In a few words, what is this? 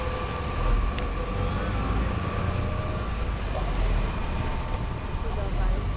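car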